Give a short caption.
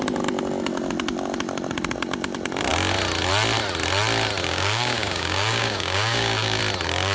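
Oshima 2PS earth auger's 54 cc two-stroke engine running at high revs as the auger drills into sandy soil.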